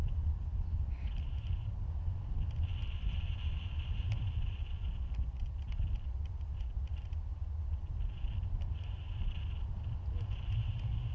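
Wind rushing over the microphone of a camera held out in flight under a tandem paraglider: a steady low rumble, with a higher hiss that comes and goes every few seconds.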